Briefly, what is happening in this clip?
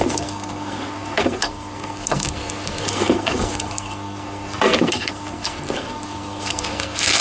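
Hand threading die in a die stock being turned on a 3/8-inch stud of tough EN16T steel held in a bench vise, giving irregular metal clicks, knocks and scrapes as the die cuts and the handles are reset. A steady low hum runs underneath.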